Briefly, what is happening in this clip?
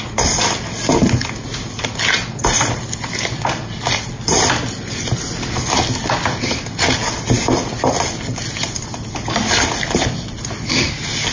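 Hand in a plastic glove kneading bun dough in a stainless steel bowl: irregular knocks of the dough and hand against the metal bowl.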